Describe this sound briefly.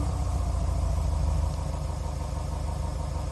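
Homemade optical engine-sound generator imitating a Subaru EJ20 flat-four with equal-length exhaust, as heard from inside the car: the revs come down and it idles steadily at about 1000 rpm.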